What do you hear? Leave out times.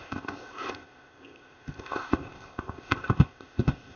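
Irregular clicks and knocks of a computer mouse being worked at a desk.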